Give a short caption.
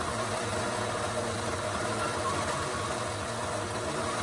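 Bench belt sander running steadily while a small plastic toy figure, held in pliers, is pressed against the moving belt and ground away.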